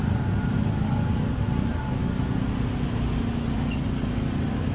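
Steady traffic noise of a busy city street: engines of passing vehicles making a continuous low rumble.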